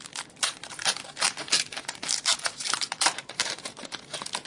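Foil wrapper of a Panini Luxury Suite hockey card pack crinkling and tearing as it is pulled open by hand: a dense, irregular run of sharp crackles.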